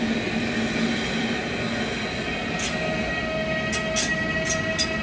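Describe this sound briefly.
PKP Intercity passenger train behind a Siemens electric locomotive rolling slowly past, getting louder as the locomotive draws level.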